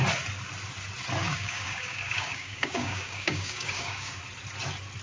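Wooden spatula scraping and knocking against a wok, a few separate strokes, as chicken pieces in a thick, nearly cooked-down sauce are stirred over a steady low sizzle.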